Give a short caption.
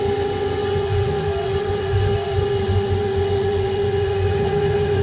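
Water-cooled spindle of a 1325 CNC router running at high speed as its bit carves a relief into a wood board: a steady high whine over a hiss.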